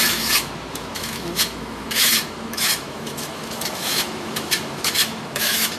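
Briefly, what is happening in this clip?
A steel trowel scraping cement mortar out of a bucket and across the back of a ceramic wall tile, buttering it for setting.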